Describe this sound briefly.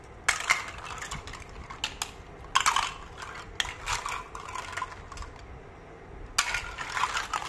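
Hard plastic toy fruit pieces clicking and clattering against each other and a plastic bowl as they are handled and set down. The clatter comes in several spells with short pauses between.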